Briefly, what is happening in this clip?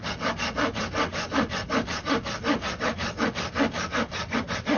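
Takagi Shark Saw folding hand saw cutting through a wooden block in quick, steady back-and-forth strokes.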